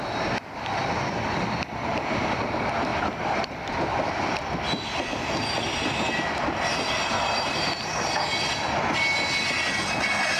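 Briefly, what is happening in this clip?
Mostly empty CSX coal hopper cars rolling past close by: a steady rumble and clatter of wheels on rail, briefly dipping here and there.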